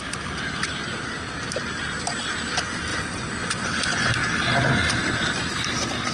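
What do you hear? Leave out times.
Radio-controlled scale crawler truck creeping over a wooden plank bridge.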